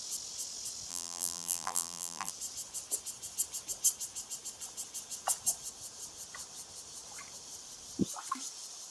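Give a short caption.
Insects chirping in a fast, even, high-pitched pulse.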